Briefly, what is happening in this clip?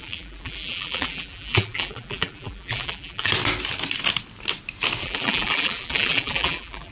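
A glossy glazed-paper sheet crinkling and rustling as it is handled and folded around a cardboard shoebox lid.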